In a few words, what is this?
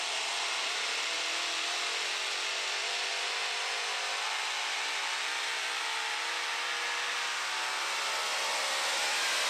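tractor engine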